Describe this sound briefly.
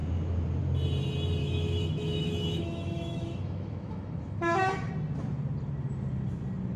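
Large intercity coaches' diesel engines and exhausts running as they pull away through traffic, with the engine note rising as one accelerates.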